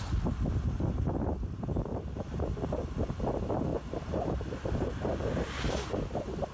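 Wind buffeting the microphone of a camera riding on a moving scooter: a loud, constant fluttering rumble, with brief hissing gusts near the start and about six seconds in.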